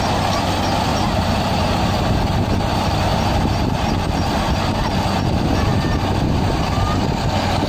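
Tractor-driven wheat thresher running steadily, the Fiat 480 tractor's diesel engine and the threshing drum making an even, unbroken mechanical noise.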